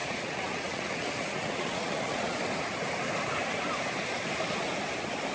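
Steady rush of sea waves breaking on a sandy shore.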